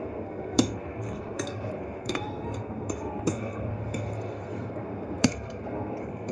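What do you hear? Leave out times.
Metal fork clinking and scraping against a plate while twirling noodles: a series of irregular sharp clinks.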